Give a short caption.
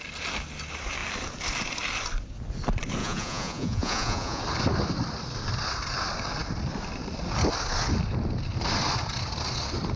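Skis scraping over icy, hard-packed snow while skiing downhill, with wind rushing across the action camera's microphone; now and then a sharper scrape cuts through.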